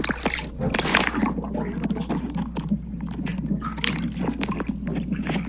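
Muffled water sound picked up by a camera held under the water of a swimming pool: irregular crackling and clicking over a soft watery hiss.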